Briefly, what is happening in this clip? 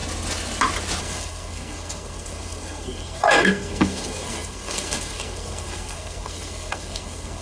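A steady low sizzling hiss from an electric milk frother heating and whisking milk.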